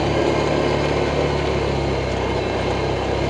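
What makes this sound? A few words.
engine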